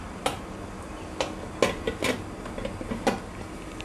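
Stainless steel lid being set onto an idli steamer pot: a handful of light, sharp metal clicks and clinks as it settles.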